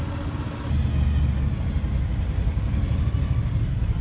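Car engine running with a low, pulsing exhaust note that grows louder about half a second in.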